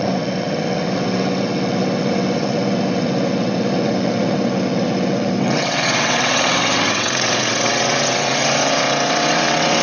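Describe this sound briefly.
2020 C8 Corvette's 6.2-litre V8 on a chassis dyno, running through straight pipes with no cats and no stock muffler.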